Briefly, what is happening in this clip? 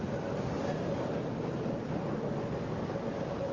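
Chicago 'L' elevated train running on its steel elevated track, its wheels squealing in thin high whines over a steady rumble.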